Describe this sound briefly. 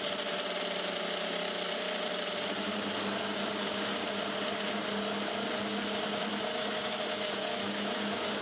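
Small FPV quadcopter's electric motors and propellers, heard from the onboard GoPro, buzzing steadily in fast flight, the pitch drifting a little as the throttle changes.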